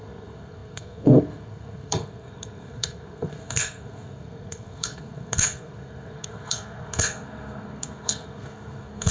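Sharp metallic clicks and taps from a Ruike P801-SF folding knife and a ratchet screwdriver being handled, about a dozen at uneven spacing, with a heavier knock about a second in.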